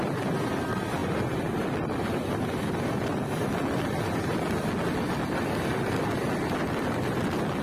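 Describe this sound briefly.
Steady rush of a passenger train running at speed, heard from its open door: wheels on the rails and wind buffeting the microphone.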